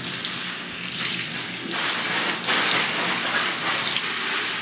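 Kitchen tap running steadily, water splashing over asparagus spears as they are rinsed under it.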